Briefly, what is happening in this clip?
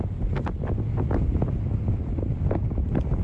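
Wind buffeting a phone's microphone.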